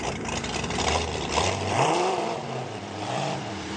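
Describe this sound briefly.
Mud truck's engine revving hard, its pitch rising and falling as the truck pushes through the mud pit.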